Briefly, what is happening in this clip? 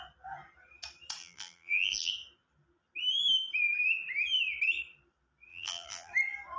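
Male white-rumped shama (murai batu) singing.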